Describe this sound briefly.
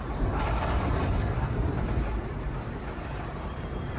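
Traffic standing at a junction: idling truck and motorcycle engines make a steady low rumble.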